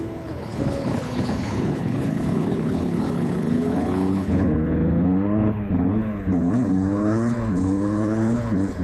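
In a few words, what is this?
motorcycle engine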